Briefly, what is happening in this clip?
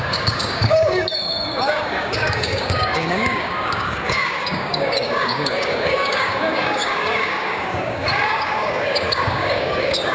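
Basketball game in a gym: many spectators' voices and shouts echoing in the large hall, with a basketball bouncing on the hardwood court.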